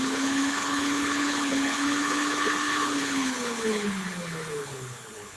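Countertop blender with a glass jug running with a few grapes inside: a steady motor whine that is switched off about two and a half seconds in and then winds down, falling in pitch and fading.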